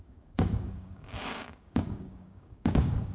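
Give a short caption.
Aerial firework shells bursting in quick succession, heard from close range.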